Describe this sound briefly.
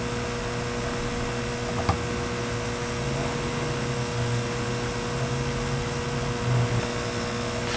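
Steady, faint electrical hum over a low hiss.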